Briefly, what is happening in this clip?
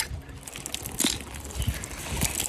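Small hammer tapping on the shell of a kina (New Zealand sea urchin) to crack it.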